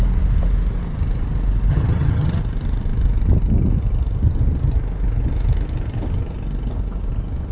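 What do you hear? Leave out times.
Boat engine running steadily while under way, a low rumble mixed with rushing noise.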